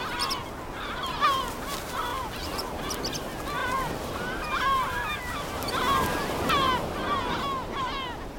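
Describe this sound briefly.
Yellow-legged gull colony calling: many short, overlapping calls, some with a rising or falling bend.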